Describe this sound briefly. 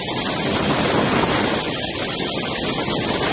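Steady rushing hiss of a snowmobile riding at speed: wind and snow noise on the camera, with no distinct engine note.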